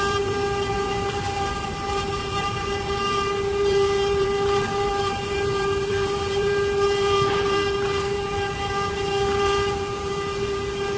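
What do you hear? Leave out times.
Multi-spindle CNC wood carving router running, its spindle motors giving a steady whine while the bits carve relief designs into wooden panels, with irregular scratchy cutting noise over it.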